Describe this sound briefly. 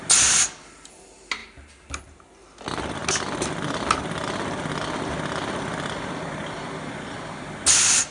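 PrepStar automatic weft-removal machine running through its thread-removal cycle on a forming fabric.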